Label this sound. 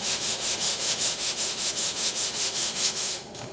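hand sanding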